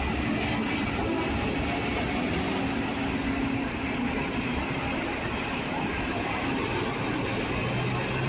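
Hong Kong double-decker tram running along its street tracks, heard from on board: a steady rolling rumble of wheels on rail with a low hum underneath.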